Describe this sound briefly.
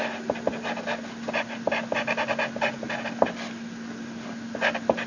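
Wooden pencil drawing on paper.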